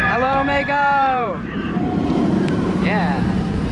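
A person's voice: one long held call lasting about a second that falls in pitch at the end, then a short rising-and-falling call about three seconds in, over steady wind noise on the microphone.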